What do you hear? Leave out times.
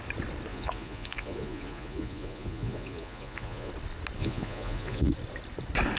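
Muffled sound from a camera held underwater in a river.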